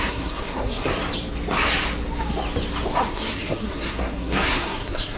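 Chickens clucking now and then, over a steady low hum.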